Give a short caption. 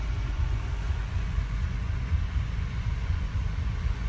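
Diesel engine of a CAT 772G off-highway dump truck idling steadily, a low, even rumble heard inside the cab.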